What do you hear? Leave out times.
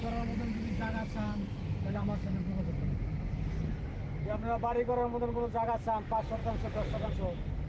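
Steady low rumble of engine and road noise heard from inside the cabin of a moving ambulance, with men talking over it.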